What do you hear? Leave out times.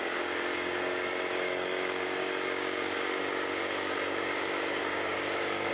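Motorcycle engine running under way.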